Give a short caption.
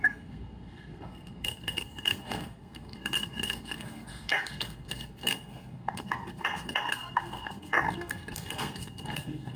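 Stone pestle (ulekan) pounding and grinding white peppercorns, candlenuts and garlic on a flat stone mortar (cobek).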